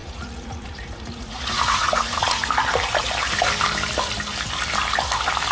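Battered swai fish fillets deep-frying in hot oil in a cast-iron pot: a dense crackling sizzle that gets sharply louder about one and a half seconds in and stays up as tongs turn the pieces.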